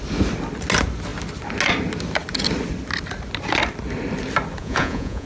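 Sharp clicks and light knocks from cylindrical lithium-ion cells being handled against a plastic power bank case: four clear clicks at irregular spacing, with a few fainter ticks between.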